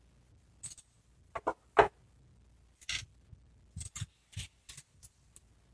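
Loose plastic Lego bricks clicking and clattering against each other and the table as a hand picks through a pile of pieces. About a dozen short, sharp clicks come in uneven clusters, the loudest about one and a half seconds in.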